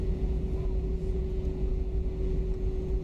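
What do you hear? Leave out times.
Cabin noise inside an Airbus A321 taxiing: a steady drone from the engines at idle, with a constant mid-pitched hum and a low rumble underneath.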